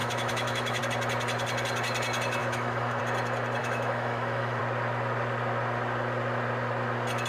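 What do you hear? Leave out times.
Metal lathe running with a steady motor hum while the tool takes a facing cut on a cast flywheel.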